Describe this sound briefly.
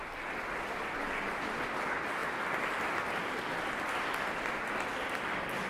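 Audience applauding steadily.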